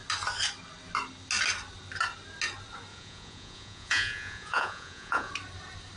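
A steel spoon clinks and scrapes against a china bowl as almonds are knocked out into a pot of milk, then a ladle taps on the rim of the steel pot. There are about a dozen sharp, irregular clinks, and one a little past the middle rings briefly.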